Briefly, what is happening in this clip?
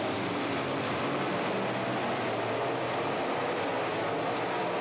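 Dirt late model race cars running flat out on a dirt oval, their V8 engines rising and falling in pitch as the cars pass.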